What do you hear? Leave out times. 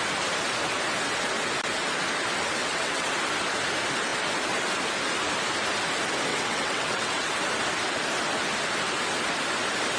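Jet aircraft engines running on a carrier flight deck: a steady, loud rushing roar.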